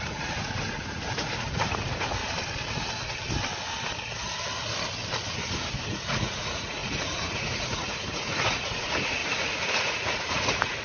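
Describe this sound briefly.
Steady hiss and rumble of a home-built electric scooter rolling along a concrete road under motor power, its small wheels on the rough surface mixed with wind noise, with scattered small clicks and rattles.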